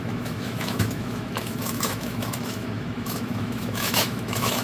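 Handling of a zippered fabric stash case: scattered scrapes and light clicks, then a short zip as it is pulled open about four seconds in.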